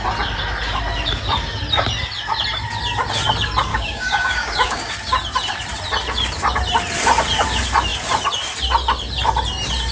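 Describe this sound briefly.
Dawn chorus of many small birds chirping, with roosters crowing several times.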